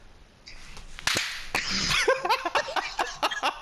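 A sharp slap, a hand striking a face, cracking twice about a second in. It is followed by a rapid run of clicks mixed with short voice-like cries.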